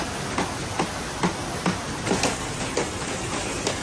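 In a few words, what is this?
chopping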